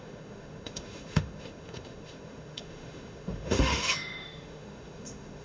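A kitchen knife being drawn out of a stainless-steel knife block about three and a half seconds in: a short metal scrape that leaves a brief metallic ring. Before it there are a few light taps and one sharp tap.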